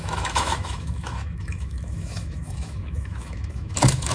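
A man chewing a mouthful of French fries close to the microphone, with light scraping and crinkling of a paper fry carton and wrapper. A brief louder crinkle comes about four seconds in.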